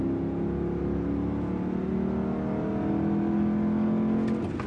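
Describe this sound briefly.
A 6.4-litre HEMI V8 in a Ram 2500 pickup pulls hard under acceleration, heard from inside the cab.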